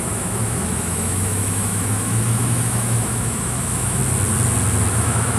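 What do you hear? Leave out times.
Steady low machine hum over an even hiss.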